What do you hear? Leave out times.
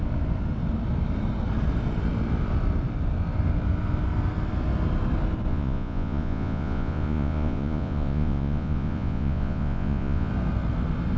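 Yamaha MT-03's parallel-twin engine running hard at highway speed under heavy wind rush.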